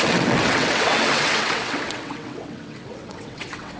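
A person hitting a swimming pool in one big splash just after the start, then the water sloshing and settling over the next couple of seconds.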